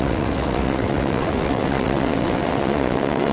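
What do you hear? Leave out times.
New York City subway trains running through an underground station, a steady loud noise of steel wheels on rails with no break.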